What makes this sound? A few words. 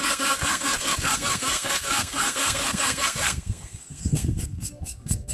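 hand saw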